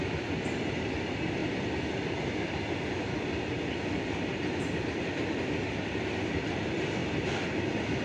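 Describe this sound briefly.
Goods train of loaded BOXN open coal wagons rolling past at steady speed: a continuous, even noise of steel wheels running on the rails.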